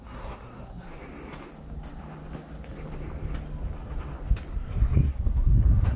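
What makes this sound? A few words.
footsteps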